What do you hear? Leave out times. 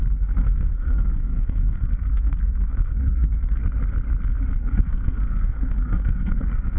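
Mountain bike rattling and clattering down a rough, stony trail, with heavy wind rumble on the bike-mounted camera's microphone and many sharp knocks as the wheels hit stones.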